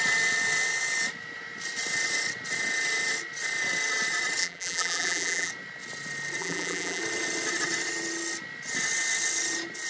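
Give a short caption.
Wood lathe turning a wooden blank while a hand-held gouge cuts into it: a continuous hiss of shavings peeling off, with a steady high whine underneath. The cut breaks off for a moment many times as the tool is lifted and set back in.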